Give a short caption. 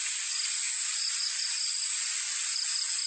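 Dusk insect chorus.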